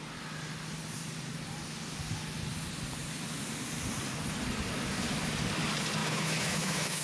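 Miniature steam locomotive drawing a passenger train, its running noise growing steadily louder as it approaches and draws near.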